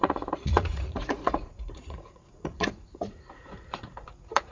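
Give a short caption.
Small metal camping cookware and a gas-canister stove being handled and set out on a wooden table: an irregular series of clinks, knocks and light rattles.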